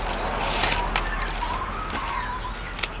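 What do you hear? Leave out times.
Hens clucking in the background, with rustling and crackling as dried grass-flower broom bristles and a plastic binding strip are handled and wrapped.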